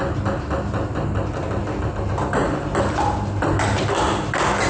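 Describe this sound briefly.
Table tennis balls clicking off rubber paddles and bouncing on the table in quick succession, during backspin serve practice.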